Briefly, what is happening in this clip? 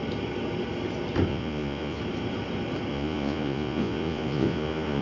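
Eating by hand: fingers mashing and mixing wet rice with sardines on a ceramic plate, soft squishing and chewing. A steady background hiss lies under it.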